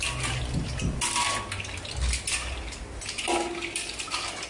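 Metal ladle stirring clams in coconut milk in a steel wok: shells clatter and scrape against the metal while the liquid sloshes, in uneven strokes about a second apart.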